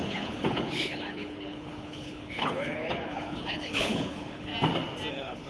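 Indistinct talking in a factory workshop, with a few short knocks and clatter and a faint steady hum in the first half.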